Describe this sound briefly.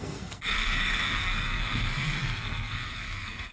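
Snowboard sliding and scraping over snow, with wind rushing over the camera's microphone. The sound changes abruptly several times where shots are cut together.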